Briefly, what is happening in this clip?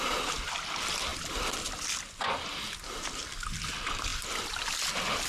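Water splashing and sloshing.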